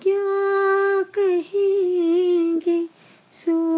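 A solo voice singing a ghazal in long, held notes, with three short breaks, the pitch stepping down slightly through each phrase. No accompaniment is heard.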